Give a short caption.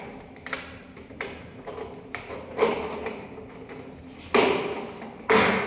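Irregular taps, knocks and clatters of hands working bundled wiring inside a steel electrical control panel.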